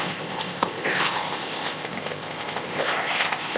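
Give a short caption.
A spatula stirring and scraping thick, moist carrot halwa in a metal pan over a gas flame as sugar is mixed in. There is a steady low sizzle of cooking, and the spatula knocks against the pan now and then.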